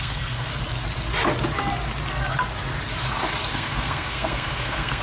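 Chicken curry sizzling in a pot just after water has been poured into the fried spice paste, stirred with a wooden spatula that knocks against the pot twice, over a steady low hum.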